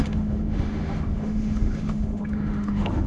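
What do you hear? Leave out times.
Water lapping and splashing with small ticks against a sit-on-top fishing kayak, with wind rumbling on the microphone.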